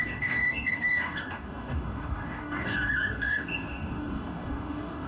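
Metal squealing as the wheeled powder-coating rack is pushed into the curing oven. The squeal holds steady for about the first second and a half, and a shorter, wavering squeal comes about three seconds in. A steady low hum runs underneath.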